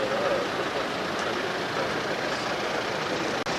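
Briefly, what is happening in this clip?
Farm tractor engines running steadily, with many people talking over them.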